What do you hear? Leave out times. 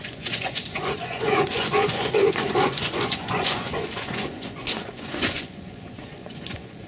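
Two Rottweilers playing together, making dog sounds and scuffling.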